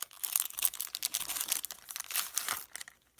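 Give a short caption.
Many layers of grey packaging wrap being crumpled and torn open by hand to free a stack of trading-card booster packs.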